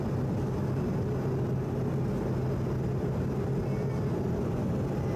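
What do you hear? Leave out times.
Steady drone of an Airbus A220-100 passenger cabin, with a strong low hum under an even rush of air and machinery noise. Faint voices come through now and then.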